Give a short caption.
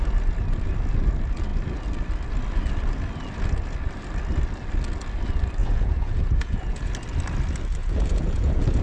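Strong headwind buffeting the microphone of a camera on a moving recumbent e-trike: a heavy, gusting low rumble.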